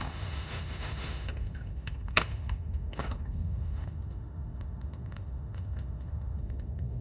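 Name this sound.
campfire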